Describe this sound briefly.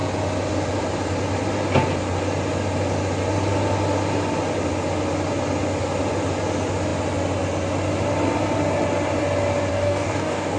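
Hydraulic excavator's diesel engine running steadily under load while it digs and loads soil into a dump truck, its hydraulic whine rising and falling with each movement of the boom. A few short, sharp knocks.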